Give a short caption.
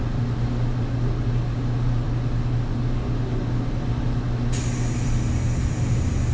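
A limited express electric train standing at a station, its onboard equipment giving a steady low hum.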